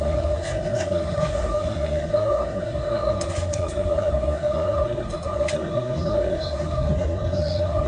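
Freight train locomotive heard from inside the cab as it rolls through a station: a steady low rumble of the running gear under a constant high whine, with a few sharp clicks as the wheels cross rail joints and points.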